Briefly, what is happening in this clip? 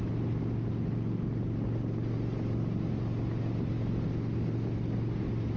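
Motorcycle engine running steadily at highway cruising speed, a constant low drone mixed with wind and road noise.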